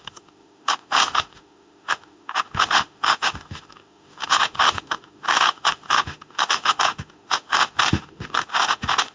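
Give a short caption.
YuXin Little Magic 4x4 M magnetic plastic speedcube being turned fast during a solve: bursts of quick scraping, clicking layer turns broken by short pauses.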